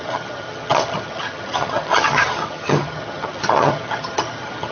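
Mac Mini case being handled as its cover is fitted back on: light, scattered clicks and scrapes of the case parts, with the loudest click a little before four seconds in.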